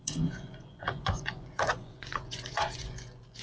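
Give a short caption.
Screwdriver clicking and tapping on the plastic underside of an HP G4 laptop as its case screws are undone: a string of sharp, irregular clicks.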